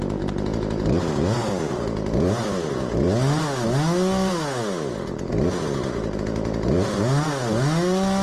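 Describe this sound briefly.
Craftsman 36cc Poulan-built two-stroke chainsaw engine running off the wood, revved up and down in a series of rising and falling blips.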